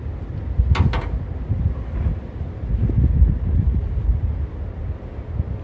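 Wind rumbling against the microphone, gusting louder partway through, with a brief rustle about half a second in as the cable is handled.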